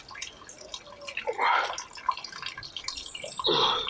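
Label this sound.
breathing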